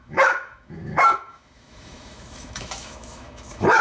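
Young dog barking in short, sharp barks, three in quick succession, then after a pause two more near the end. The barks are wary, alarmed barking at a dry leaf on the floor that the dog is scared of.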